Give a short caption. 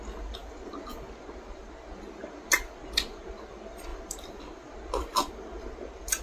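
Drinking from a glass.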